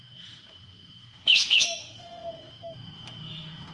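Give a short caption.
Caged cucak ranting, a small leafbird kept as a songbird, singing.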